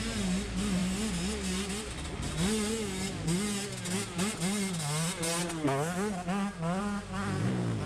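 Off-road enduro motorcycle engines revving up and down under load as the riders work through deep mud, the pitch rising and falling about twice a second. A second bike comes in higher and louder over the second half as it nears.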